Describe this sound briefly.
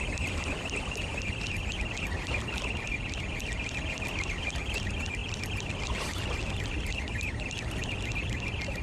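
Spinning fishing reel being cranked to bring in the line, a fast, even ticking whir, over wind rumbling on the microphone.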